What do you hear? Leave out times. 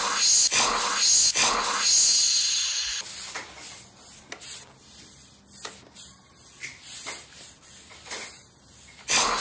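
Toy steam iron making its steam hiss.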